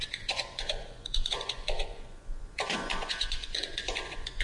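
Typing on a computer keyboard: a quick run of key clicks, a short pause about two seconds in, then another run.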